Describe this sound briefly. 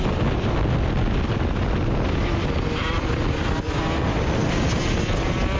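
Shifter go-kart engine at racing speed, its pitch climbing hard under acceleration and falling away into corners, over and over through a lap.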